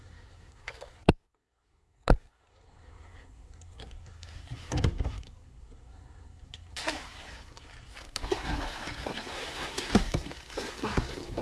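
Water splashing and sloshing beside a canoe as a hooked musky thrashes and is scooped into a landing net, the splashing building from about halfway and busiest near the end. Near the start come two sharp clicks about a second apart, the loudest sounds here.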